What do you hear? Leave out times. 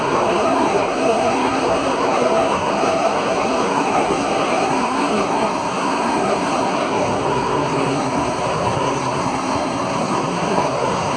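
Two coupled Dv12 diesel-hydraulic locomotives running under power as they pull a freight train away from a station and past close by, a steady engine drone over rail and running-gear noise.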